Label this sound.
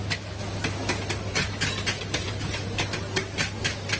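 cooking clatter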